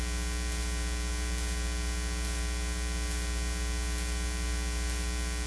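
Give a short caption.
Steady electrical mains hum: a low buzz with many overtones, unchanging and with no other events.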